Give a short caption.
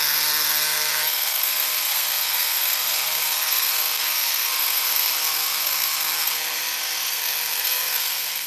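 Motor-driven wire wheel brush spinning against rusted steel snips parts, scouring off the rust: a steady motor whine under a dense scratchy hiss.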